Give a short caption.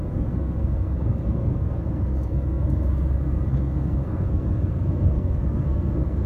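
Steady low rumble of a car driving at highway speed, heard from inside the cabin.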